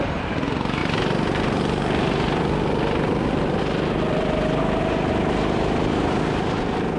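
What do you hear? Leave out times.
Onboard sound of a racing go-kart's motor running hard and without a break, its pitch climbing and falling back several times as the kart speeds up and slows for corners.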